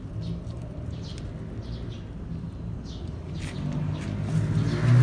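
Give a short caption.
Small birds chirping in short, scattered high calls throughout, over a low steady background rumble.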